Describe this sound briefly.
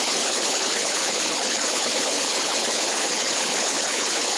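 Rushing stream water running over rocks.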